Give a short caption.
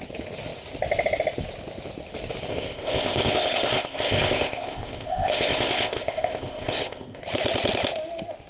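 Airsoft guns firing rapid full-auto bursts.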